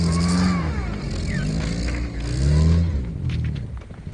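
Škoda Felicia's engine revving up and down as the car skids on snow, the revs rising twice and falling away near the end, with a brief hiss near the start.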